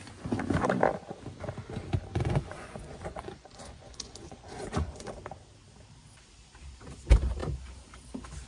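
Rustling, shuffling and small knocks of a person climbing into a car seat, with one dull thump about seven seconds in.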